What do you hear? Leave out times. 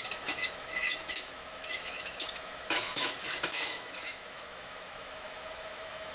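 Light metal clinks and knocks of stainless steel exhaust tubing and hand tools being handled and set in a vise.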